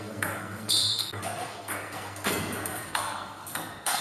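Table tennis rally: the ball clicking sharply off the bats and the table about twice a second, each hit echoing briefly in the hall. The loudest hit, about a second in, rings briefly.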